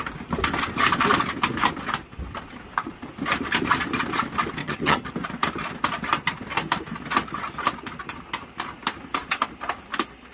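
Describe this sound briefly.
Cat running in a wooden cat exercise wheel.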